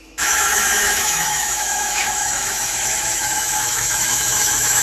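KitchenAid tilt-head stand mixer switched on about half a second in. Its motor runs steadily as the wire whisk beats butter and sugar in the steel bowl.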